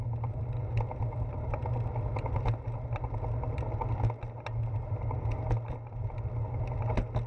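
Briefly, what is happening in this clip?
Bicycle riding over wet pavement, heard through a handlebar-mounted GoPro in its housing: a loud, steady low rumble of wind and road vibration, with frequent small knocks and rattles as the bike goes over bumps.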